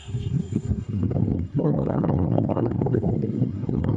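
Wind buffeting a phone microphone as a low, blustery rumble. It builds and becomes steady and loud from about halfway in.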